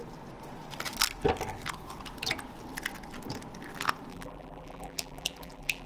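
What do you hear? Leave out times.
Eggs being cracked into a plastic blender jar: a run of sharp taps and cracks. Two short beeps from the blender's controls.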